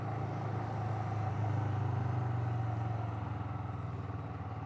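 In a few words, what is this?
motorcycle engine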